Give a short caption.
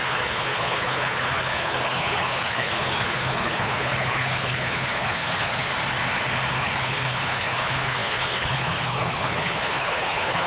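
Airliner engines running loud and steady, a dense rush over a low hum.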